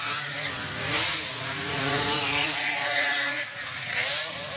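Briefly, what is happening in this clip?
Racing moped engines revving hard at high pitch as riders pass on a dirt track.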